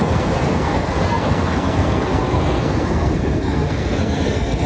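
Wind blowing across the phone's microphone, a loud steady rush with heavy low buffeting.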